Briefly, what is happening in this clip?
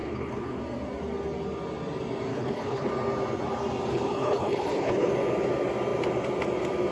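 Kirby Heritage upright vacuum cleaner running steadily while being pushed over a rug, its motor giving a steady whine.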